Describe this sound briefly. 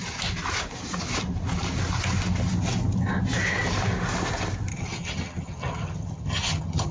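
Scissors snipping irregularly through a leather handbag's fabric lining, with rustling of the bag's fabric as it is handled between cuts.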